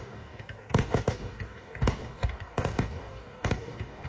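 Aerial firework shells bursting in an irregular series of sharp bangs, about nine in all after a quieter first second, several coming in quick pairs.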